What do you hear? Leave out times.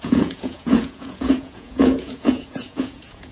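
A person biting and chewing dry, sandy halva clay. The crunching comes in clusters of quick crackles, with short pauses between mouthfuls.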